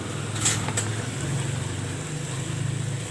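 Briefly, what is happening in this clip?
Chicken pieces sizzling in a frying pan.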